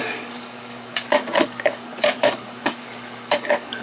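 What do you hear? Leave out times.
Slim steel tool clicking, tapping and scraping against a metal latch plate and its rivets as they are pried up from a wooden case.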